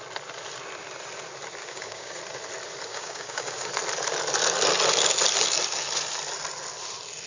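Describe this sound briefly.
Electric motor and propeller of a Parkzone Corsair radio-controlled model plane running as it rolls across a dirt field on its takeoff run.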